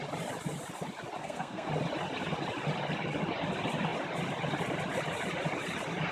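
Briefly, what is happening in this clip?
Steady rushing noise of a waterfall pouring into a rock pool.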